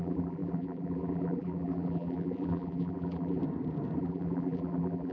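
Steady drone of an airliner cabin in flight: engine and airflow noise, even and unchanging, with a faint steady hum over it.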